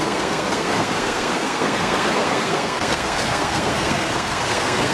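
Steady rush of sea water, small waves lapping and splashing in the shallows.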